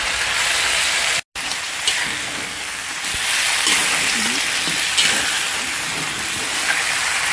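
Food frying in a pan: a steady sizzle, with a few light clicks scattered through. The sound cuts out for an instant about one and a half seconds in.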